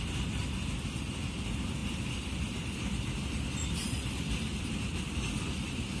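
Container freight train wagons rolling past: a loud, steady rumble of wheels on the rails with a constant high hiss above it.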